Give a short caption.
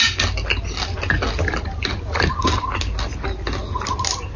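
Close-miked chewing of crunchy green papaya salad (som tam), with many short, crisp crunches throughout.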